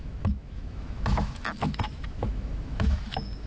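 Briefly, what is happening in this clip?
A hatchet striking the ground and sticks.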